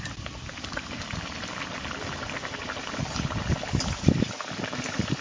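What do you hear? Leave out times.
Hot oil sizzling and crackling in a kadai as mung dal kachoris deep-fry.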